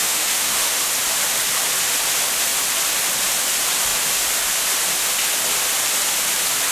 Small Waterfall (more distant approach)
At the National Park of Germany. In some spots there is unfortunately a little bit of recorder movement noise. But there is still a lot of audio that can be used without a problem. Normalized +6db.
waterfall, waterfall-distant-recording